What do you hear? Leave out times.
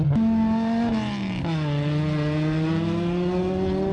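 Off-road 4x4's engine revving up and down over and over under load as it works through a dirt trench.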